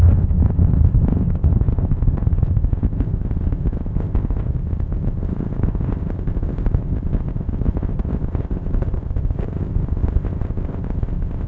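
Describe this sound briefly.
Caterham Seven Academy race car's Ford 1.6 Sigma four-cylinder engine heard from the open cockpit, pulling hard out of a bend with its pitch rising.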